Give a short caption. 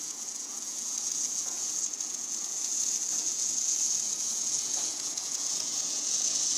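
MIG welding arc running steadily on a steel plate at about 330 A and 32 V.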